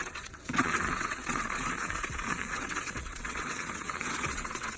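Coins (quarters, dimes, nickels and pennies) being poured by the handful into a coin-counting machine's tray, a dense metallic clatter. It breaks off briefly about half a second in, then runs on steadily.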